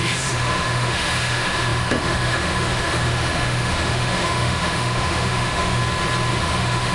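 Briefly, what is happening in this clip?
End mill on a CNC-converted mill/drill cutting a curved slot into a cast-iron brake rotor: steady motor hum with a high whine and a scraping hiss as the cutter bites.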